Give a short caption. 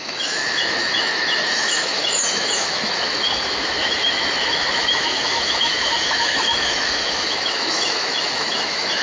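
Nature ambience fading in after a brief silence.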